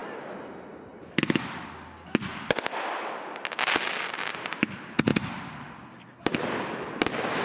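Consumer (Class C) aerial fireworks bursting overhead: a string of sharp bangs about every second, some in quick pairs, each followed by a crackling tail that fades away.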